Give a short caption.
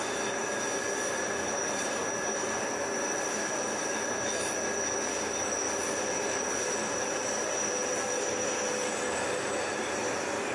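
Running noise of a New Taipei Circular Line metro train heard from inside the car: a steady rumble carrying several steady whining tones.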